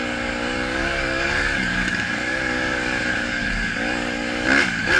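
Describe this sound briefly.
Honda CRF150R single-cylinder four-stroke dirt bike engine running under way, close to the mic, its pitch climbing and dropping again and again as the throttle opens and shuts through the gears.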